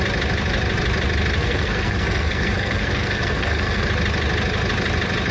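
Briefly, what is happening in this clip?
Level crossing warning bell ringing steadily, over the low steady rumble of an idling engine.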